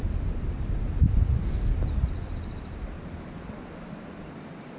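Insects chirping steadily in a faint, high, pulsing drone. Under it, a low rumble with a single bump about a second in, which dies away a little past halfway.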